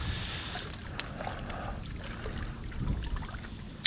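Shallow water lapping against a steady low rumble, with faint knocks and one sharp click a little after four seconds as a person climbs onto mangrove branches.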